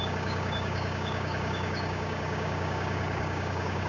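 A narrowboat's diesel engine running steadily at low cruising revs, an even low hum. A small bird chirps faintly several times in the first couple of seconds.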